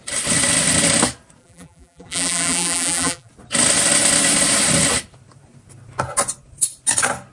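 Electric sewing machine stitching in three short runs of about a second each, with brief pauses between them. A few sharp clicks follow near the end.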